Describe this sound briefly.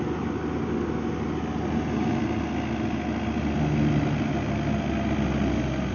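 Tractor-driven wheat thresher running steadily: the tractor's engine holds a constant drone under load while powering the threshing machine.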